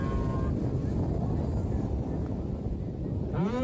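Strong wind buffeting the microphone: a steady, loud low rumble. Near the end a loud, drawn-out pitched sound rises in over it.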